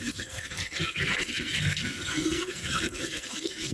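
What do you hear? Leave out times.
Hailstones crunching and clicking as they are scooped up by hand from a pile.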